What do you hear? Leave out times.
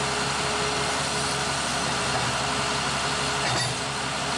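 John Deere forwarder's engine running steadily, with a steady whine held over it while the crane works.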